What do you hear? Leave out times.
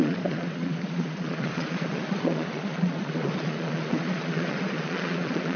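Boat engine running with a steady low hum, under wind and sea noise, with a few light knocks.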